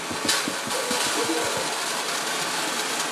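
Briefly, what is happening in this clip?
Carbon dioxide blasting out of a pressurised tank through a dry-ice maker: a loud, steady rushing hiss as the gas turns to a cloud of CO2 snow.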